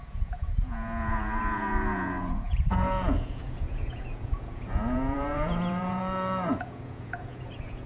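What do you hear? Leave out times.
Cows mooing.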